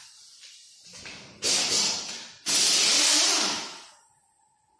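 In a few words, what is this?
air wrench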